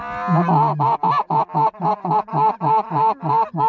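Goose call blown in a rapid, even run of short honks, about four a second, after one longer opening note about half a second in.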